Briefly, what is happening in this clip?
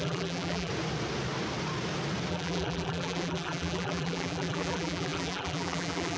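A field of junior racing karts running laps together, their small engines making a steady, dense drone that echoes around the indoor arena.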